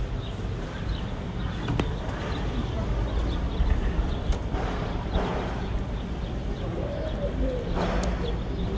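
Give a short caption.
Birds calling outdoors.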